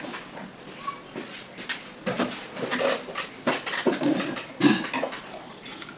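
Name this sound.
sewing machine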